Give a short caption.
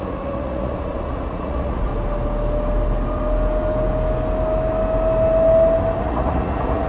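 Tokyo Metro 8000 series chopper-controlled train heard from inside a passenger car as it accelerates.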